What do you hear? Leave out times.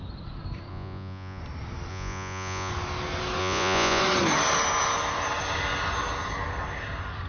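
Arrma Limitless 8S RC speed-run car passing at about 117 mph.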